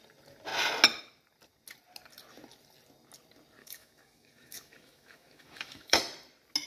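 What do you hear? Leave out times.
A person eating rice with a spoon close to the microphone: quiet chewing with small clicks and a few sharper spoon knocks.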